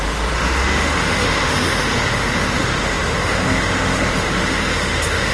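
Wheel loader's diesel engine running steadily as the machine drives away.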